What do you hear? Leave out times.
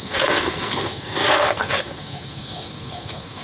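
Steady high-pitched insect chorus.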